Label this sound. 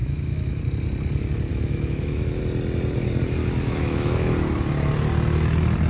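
quad bike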